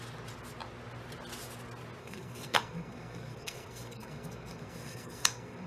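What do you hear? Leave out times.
Cardstock envelope being folded and its flaps pressed flat by hand on a cutting mat: soft paper rustling with a few sharp clicks.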